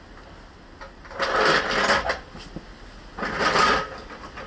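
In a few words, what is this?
trolley jack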